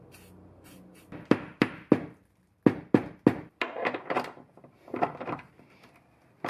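Hand ratchet wrench working a bolt on the car's lower front bracket to take off the power steering cooler: sharp ratchet clicks in two short runs of three, then rougher metallic knocks and rattles of tool and parts.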